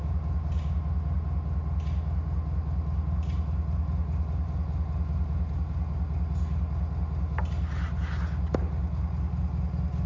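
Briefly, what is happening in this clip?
An engine running steadily with a low pulsing hum.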